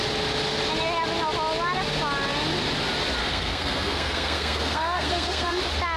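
Motorboat underway towing a tube: a steady engine drone under rushing water and wind noise. Voices call out briefly a couple of times.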